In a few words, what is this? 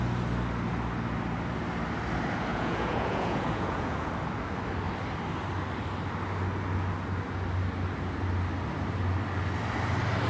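road traffic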